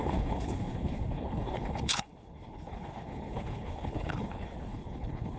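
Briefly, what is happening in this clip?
Mountain bike rolling down a dirt forest trail: tyre rumble and wind noise on a helmet-mounted camera.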